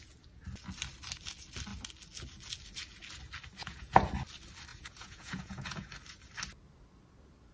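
Kitchen knife slicing through a kimbap roll on a wooden cutting board: a run of short crisp crackles as the blade cuts the dry seaweed wrap, with light knocks of the blade on the board and one louder knock about four seconds in. The cutting stops near the end.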